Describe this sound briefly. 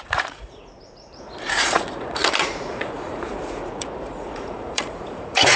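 Airsoft rifle firing three long full-auto bursts, a rapid even rattle of shots.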